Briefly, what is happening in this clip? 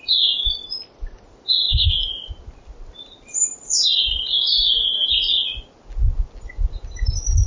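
Small birds chirping and twittering in short, high clusters of notes again and again, with a few dull low thuds among them through the first two-thirds.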